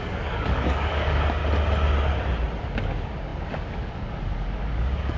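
Hard suitcases knocking and clattering as they are lifted and set onto a metal airport luggage trolley, over the steady, echoing low rumble of a parking garage.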